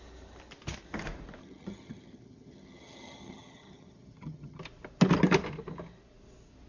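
Kitchen handling noises: a refrigerator door is opened and bottles are taken from its door shelves, with scattered clicks and knocks and a loud clatter about five seconds in.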